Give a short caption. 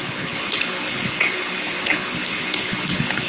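A baby's soft mouth clicks and tongue smacks, irregular and scattered, about a dozen in all.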